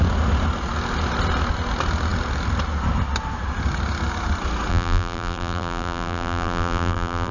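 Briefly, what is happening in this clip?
Sodi RT8 rental kart's four-stroke engine running at racing speed, heard onboard; the engine note rises and falls through the corners, over a heavy low rumble of wind on the microphone.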